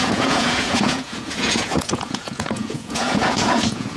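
Handling noise from a handheld camera being turned around and moved: irregular knocks, clicks and rustling, with a sharper knock about a second in.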